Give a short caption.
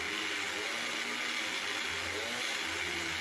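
Hand-held electric power tool running steadily as it cuts through a plastic drum, its motor pitch wavering as it works through the plastic.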